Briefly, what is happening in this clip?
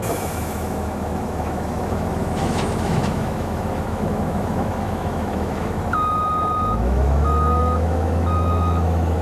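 Caterpillar 966H wheel loader's diesel engine revving up and down as it works.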